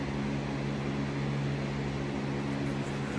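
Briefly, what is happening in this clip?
Steady low mechanical hum.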